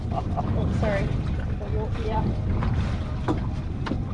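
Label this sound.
wind noise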